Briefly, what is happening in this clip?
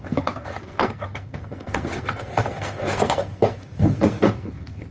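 Foil trading-card packs and shrink-wrapped cardboard card boxes handled on a table: irregular crinkling, rustling and light taps.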